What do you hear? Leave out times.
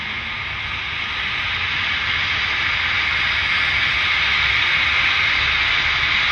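Canadian Pacific 2816 steam locomotive venting steam at track level in a loud, steady hiss.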